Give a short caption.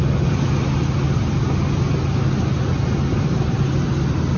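Robinson R44 helicopter running: a steady loud drone of engine and rotor with a strong low hum, heard first from inside the cabin in flight.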